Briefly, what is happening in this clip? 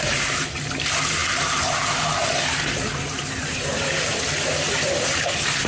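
Kitchen tap running steadily into a stainless steel sink while a plastic bowl and a cutting board are scrubbed with a sponge under the stream. A few sharp knocks of things against the sink come through.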